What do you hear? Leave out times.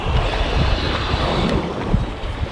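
Sea waves washing against shore rocks, with wind buffeting the microphone in uneven low rumbles.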